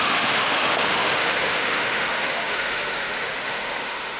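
A car driving away, its tyre and road noise a steady hiss that fades out gradually.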